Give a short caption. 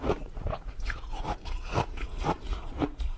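Ice chunks coated in matcha powder being bitten and chewed, a continuous run of sharp, crisp crunches and cracks.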